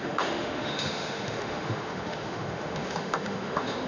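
Table tennis ball clicks against a steady murmur of a large hall: one sharp click shortly in, then a few fainter, irregularly spaced clicks.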